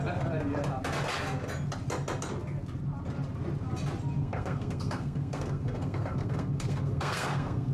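Metal ladle stirring and scraping curry in metal frying pans on a gas range, with scattered clinks of metal on metal and a few short scraping bursts, over a steady low kitchen hum.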